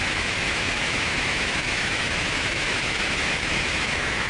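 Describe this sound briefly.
White noise played through a modified Dunlop GCB-95 Cry Baby wah pedal. It is a steady hiss with a bright, whistly peak held high, which sags a little.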